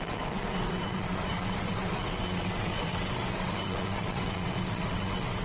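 Scania R-series truck's diesel engine running steadily while its reversing alarm beeps over and over at an even pace as the truck backs up.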